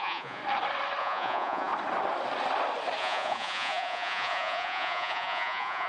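Car tyres squealing through a long drift, a loud screech that wavers in pitch, with a short break under half a second in.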